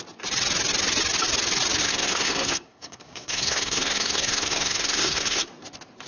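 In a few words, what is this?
sandpaper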